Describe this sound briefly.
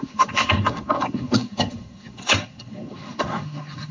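Kitchen handling sounds: a metal spoon and plastic food containers clicking and knocking on a stone countertop as oats and yogurt are spooned into a plastic tub, in scattered sharp knocks.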